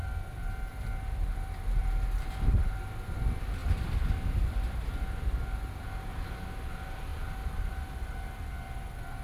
Jung Li City, Taoyuan - Train traveling through
Level crossing, Train traveling through, Sony PCM D50 + Soundman OKM II
桃園縣, 中華民國, 11 June